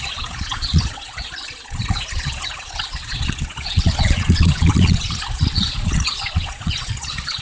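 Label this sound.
stream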